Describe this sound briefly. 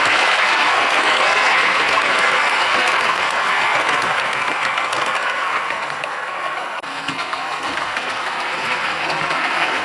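Model train of an Accurascale Class 37 locomotive and Mark 1 coaches running along the track: a steady rolling rumble of wheels on rail and motor.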